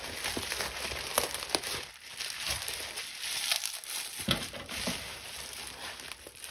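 Bubble wrap crinkling and rustling as a parcel wrapped in it is handled and turned over, with scattered sharp crackles.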